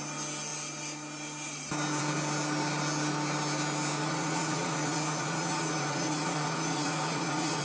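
Steady electrical hum with a faint hiss. It steps louder about one and a half seconds in and cuts off abruptly near the end.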